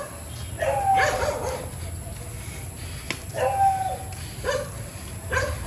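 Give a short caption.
A dog barking in short, repeated barks that come in loose clusters, over a steady low rumble.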